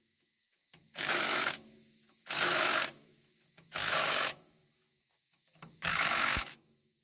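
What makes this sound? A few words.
cordless drill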